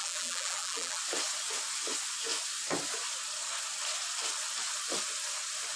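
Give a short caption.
Tomato and onion masala sizzling in hot ghee in a wok while a wooden spatula stirs and scrapes it: a steady hiss with irregular scrapes and knocks of the spatula on the pan, a few of them louder.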